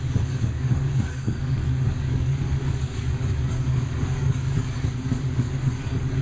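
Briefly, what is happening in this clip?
Loaded coal hopper cars of a freight train rolling past at speed: a steady low rumble of wheels on rail.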